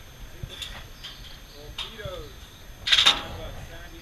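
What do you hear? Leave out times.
Scattered clicks and knocks from zip line harness hardware, carabiners and trolley, over a low rumble, with faint distant voices in the background.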